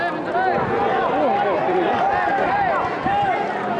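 A crowd of spectators shouting and calling out together, many voices overlapping, as a bull race gets under way.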